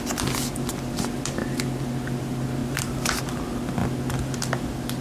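Paper being folded and pressed flat by hand, giving irregular small crackles and clicks as the sheet is squashed and creased. A faint steady hum runs underneath.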